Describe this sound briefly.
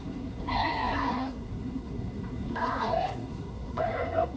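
Newborn Maltese puppy crying.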